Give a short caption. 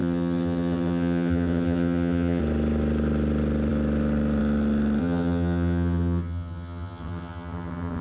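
Heavy truck engines running steadily.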